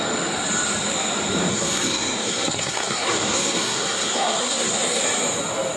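Wuppertal Schwebebahn suspended-monorail car running along its overhead steel rail: a steady rumbling hiss of wheels on the track.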